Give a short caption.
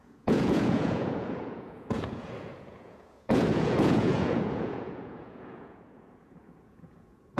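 Bright Star Atom Bombs double-burst Roman candles firing.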